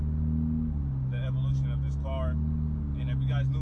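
Steady low hum of a 2018 Honda Civic Hatchback Sport's 1.5-litre turbocharged four-cylinder and CVT at a constant cruise, heard from inside the cabin with the road noise.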